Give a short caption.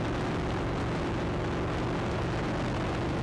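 Motorcycle running steadily at highway cruising speed, with heavy wind rushing over the bike-mounted microphone.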